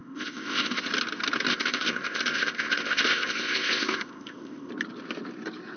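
Paper takeout bag rustling and crinkling as a sandwich box is pulled out of it, a dense crackle of many quick clicks lasting about four seconds, then a few lighter handling clicks.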